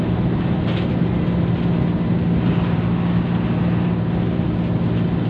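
A bus engine running with a steady low drone, heard from inside the cabin, with road noise under it.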